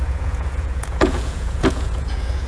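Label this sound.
beehive frame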